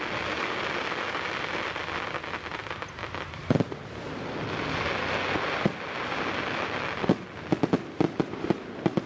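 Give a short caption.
Aerial firework shells bursting overhead.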